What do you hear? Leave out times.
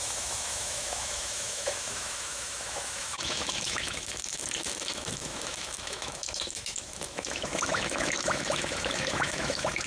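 Flour tortilla frying in shallow hot oil in a skillet.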